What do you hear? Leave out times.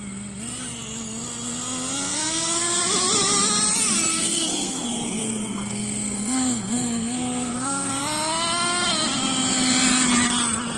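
Radio-controlled rock crawler truck's motor and drivetrain whining as it drives, the pitch rising and falling with the throttle.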